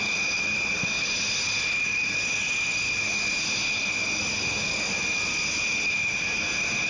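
Military jet engine whining steadily as the jet taxis: one loud, unchanging high-pitched tone.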